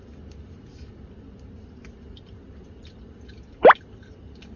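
Chewing on a piece of toasted dried filefish, with faint small crunches. About four seconds in there is one short, loud tone that rises quickly in pitch.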